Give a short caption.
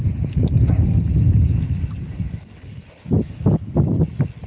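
Mountain bike riding a rough trail: a steady low rumble of tyres and wind on the camera.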